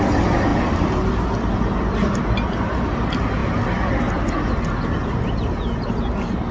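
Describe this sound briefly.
Steady outdoor background noise, like road traffic, with a few faint clicks and short high chirps.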